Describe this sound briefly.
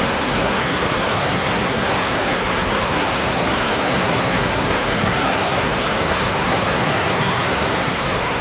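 Steady rushing noise of wind and water on a sailing boat under way, an even hiss with a fluttering low rumble.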